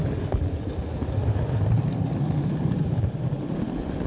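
Model train running on its track: a steady low rumble with a sharp click about every second and a half.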